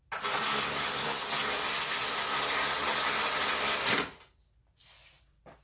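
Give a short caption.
A handheld power tool running steadily in two bursts.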